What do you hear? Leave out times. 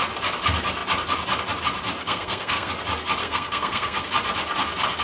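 Carrots being grated on a metal box grater standing on a wooden cutting board.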